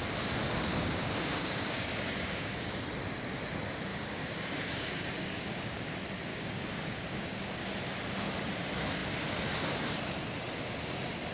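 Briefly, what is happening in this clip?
Surf breaking and rushing at a river-mouth bar in rough sea, with wind on the microphone.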